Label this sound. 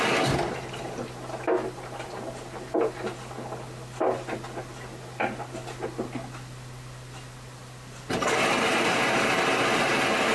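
washing machine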